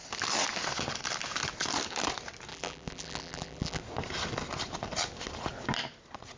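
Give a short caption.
Wrapper of a Zenith hockey card pack crinkling and tearing as it is opened, in irregular bursts of crackling.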